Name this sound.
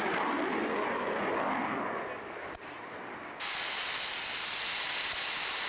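jet aircraft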